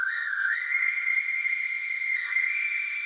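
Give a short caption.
Female singer in whistle register, isolated from the backing track.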